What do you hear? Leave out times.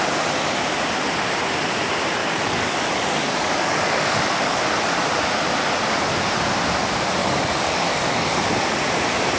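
Tortum Waterfall and the white-water cascades below it, rushing over rocks: a loud, steady rush of falling and tumbling water.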